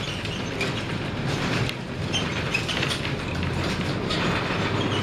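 Memphis streetcar #553 rolling along its rails, heard from inside the car: a steady low rumble of wheels and running gear with a few brief clicks.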